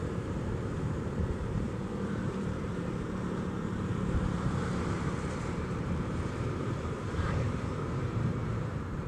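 Honda Vario 125 scooter's single-cylinder engine running steadily on the move, under a steady rumble of wind and road noise.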